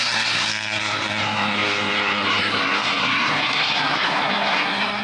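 P-51 Mustang's Merlin V12 piston engine and propeller running steadily at display power as the fighter flies overhead, a deep even drone with a harsh propeller rasp on top.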